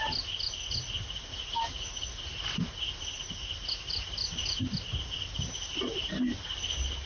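Crickets chirping: a steady high trill with runs of quicker, higher chirps. A few faint soft thumps come in the middle of it.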